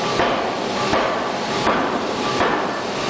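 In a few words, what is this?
forging hammer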